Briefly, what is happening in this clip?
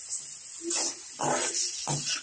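A perforated steel spatula scraping and knocking against a metal kadai as chopped onions are stirred and tossed while they sauté. About seven sharp scrapes come at irregular intervals.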